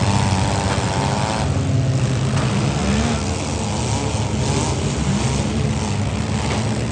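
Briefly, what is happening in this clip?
Several demolition-derby minivan engines running and revving at once, loud and continuous, their pitch rising and falling as the drivers push and ram.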